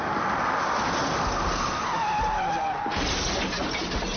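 A car's tyres skidding with a screech that slides down in pitch, then a sudden crash about three seconds in.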